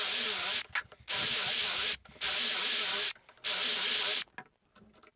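Cordless drill running in four short bursts of just under a second each, with a wavering motor whine, as it drills dowel holes into fir through the guide bushings of a metal doweling jig.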